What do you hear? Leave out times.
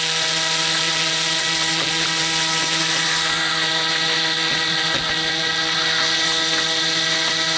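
The motor of a radio-controlled model rescue boat, carrying the camera, whines steadily.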